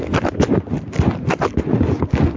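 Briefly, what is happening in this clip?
Irregular knocks, clicks and rubbing of fabric on the microphone: handling noise from a phone held against clothing.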